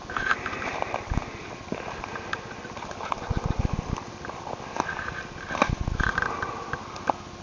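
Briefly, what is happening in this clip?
Footsteps on the forest floor: an irregular run of crunches and knocks as feet push through dead leaves, twigs and ferns.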